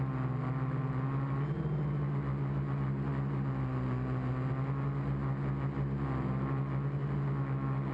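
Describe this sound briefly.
Gaui 500X quadcopter's electric motors and propellers humming steadily close to the on-board camera in flight.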